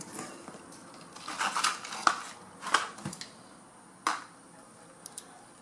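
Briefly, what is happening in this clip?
Hands working a vinyl motorcycle seat cover over its pan: soft rubbing and rustling.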